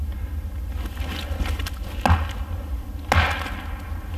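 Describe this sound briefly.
Small axe chopping into a short log section set on a wooden chopping stump.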